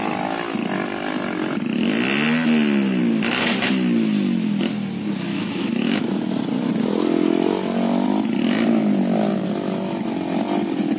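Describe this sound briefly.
Small trail motorcycle engines revving hard on a steep dirt hill climb. The pitch rises and falls again and again as the throttle is worked, and at times more than one engine is heard at once.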